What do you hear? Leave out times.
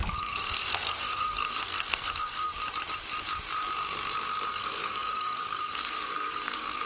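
Bosch 11264EVS rotary hammer with an HS1924 ground rod driver bit, hammering half-inch rebar into the ground.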